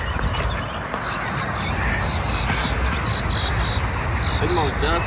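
Skateboard wheels rolling over a concrete skatepark, a steady rolling noise with faint short high chirps over it from about one and a half seconds in.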